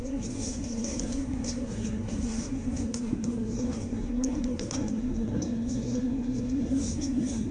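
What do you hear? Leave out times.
Steady running drone of a train heard from inside the carriage, with scattered short clicks and knocks.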